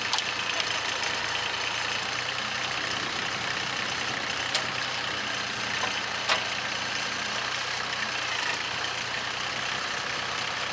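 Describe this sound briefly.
Compact farm tractor engine idling steadily.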